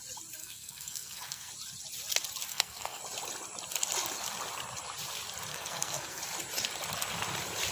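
Water trickling and splashing off a wet cast net as it is pulled up and shaken out in the river, with a few sharp ticks, growing louder about halfway through.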